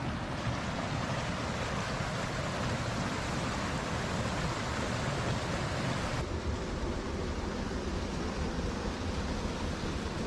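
Creek water rushing steadily in riffles and small cascades over limestone ledges. About six and a half seconds in, the sound turns duller.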